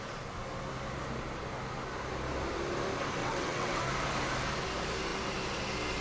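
Steady road traffic noise, a vehicle running close by, growing louder about two seconds in.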